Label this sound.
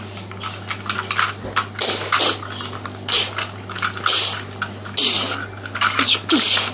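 mouth sound effects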